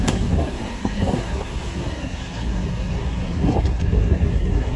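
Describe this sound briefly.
Fire engine's diesel engine running steadily, heard from inside the cab as the truck drives, with indistinct voices over the engine noise.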